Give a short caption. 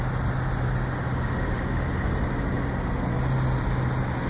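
Steady rumble of diesel semi-truck engines.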